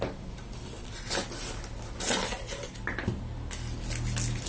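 A small cardboard product box being opened and its folded cardboard insert pulled out: a few short taps, scrapes and rustles of card, heard over a low steady hum.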